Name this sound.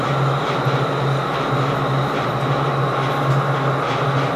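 machinery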